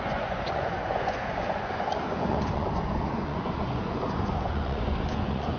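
Steady rumble of road traffic, swelling about two seconds in, with faint scattered ticks over it.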